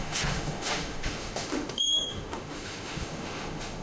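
Footsteps on a hard floor, several steps about half a second apart, then a single short high-pitched tone about two seconds in.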